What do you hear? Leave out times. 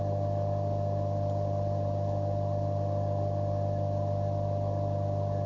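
A steady, unchanging low hum with a fainter higher tone held above it.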